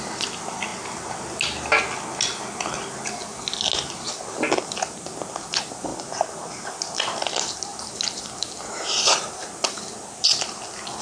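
Close-miked eating: chicken wing bones being gnawed and chewed by mouth, with irregular sharp crunches.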